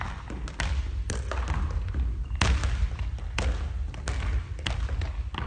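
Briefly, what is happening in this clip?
A small football bounces on a hardwood gym floor and is kicked back up again and again in bounce juggling.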